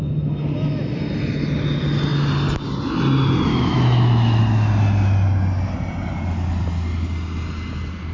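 C-130 Hercules four-engine turboprop flying overhead. The propeller drone is loudest about three to four seconds in, where its pitch drops as the aircraft passes, and a high whine falls slowly in pitch through the pass.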